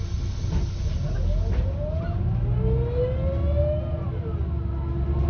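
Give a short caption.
MAZ 203 city bus with a ZF six-speed automatic gearbox.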